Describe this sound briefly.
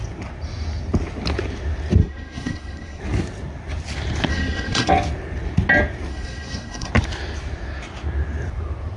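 Sharp knocks and clacks of hard rock samples being handled and knocked against stone.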